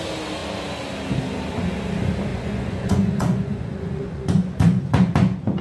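Hand router motor running and winding down, then a small hammer tapping on a particle-board strip: two taps, then a quicker run of about six.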